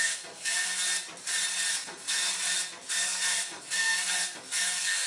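Printer printing line after line as data is read off a 9-track tape: a rhythmic run of rasping mechanical bursts, a little more than one a second with short gaps between, over a steady low hum.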